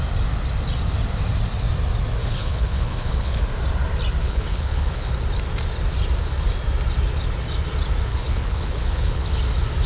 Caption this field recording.
light wind in a grainfield, between Zejtun and Marsaxlokk, (SD702 DPA4060)